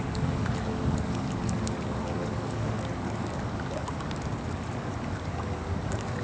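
Water falling into a pond: a steady trickle with many small splashes and drips.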